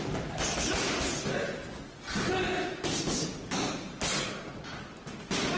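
Boxing gloves punching a heavy bag, a run of repeated thudding blows.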